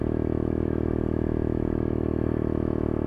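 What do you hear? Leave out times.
Small dirt bike's engine running under way.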